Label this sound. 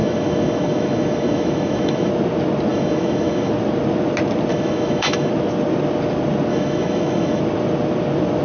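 computer mouse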